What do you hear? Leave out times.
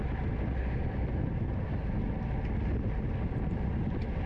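Wind rushing over an action camera's microphone on a road bicycle racing at speed: a loud, steady low rumble with a faint even hum underneath.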